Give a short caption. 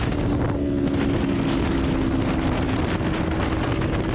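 Kawasaki Ninja 400 parallel-twin engine running at a steady highway cruise under a rush of wind and road noise.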